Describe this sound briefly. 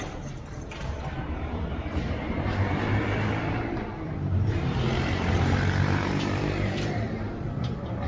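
Street traffic on a city avenue.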